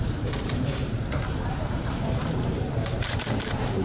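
Camera shutter clicking: a few single clicks in the first second, then a quick burst of four near the end, over a low room hum.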